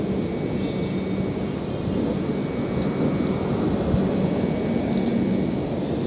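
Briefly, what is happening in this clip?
Passenger coaches of a departing Indian Railways express rolling past, a steady rumble of wheels on rails with scattered clicks and clunks from the rail joints.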